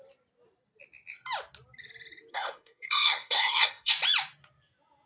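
Indian ringneck parakeet calling. A high falling note and a short buzzing trill come about a second in, then three loud, arching squawks in quick succession near the end.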